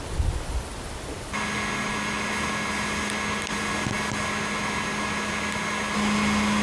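Steady machine hum with several fixed tones from equipment running in an observatory telescope dome, starting abruptly about one and a half seconds in, with a few sharp clicks in the middle. The hum gets a little louder about six seconds in. Before the hum there is a faint rushing noise with a few low thumps.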